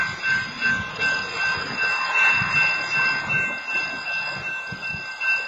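Railroad grade-crossing warning bell ringing on and on, a faint repeating high ring over a low rumble, while a stopped freight train blocks the crossing with the gates down.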